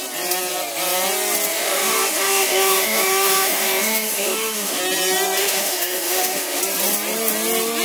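Two petrol brush cutters running at once, their engine pitch rising and falling as the throttles are worked while cutting overgrown grass and weeds.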